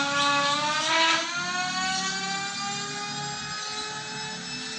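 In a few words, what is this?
tone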